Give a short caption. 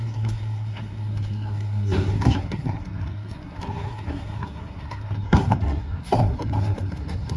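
Rear-loader garbage truck's diesel engine revving up and down in pitch as it pulls away and slows between stops.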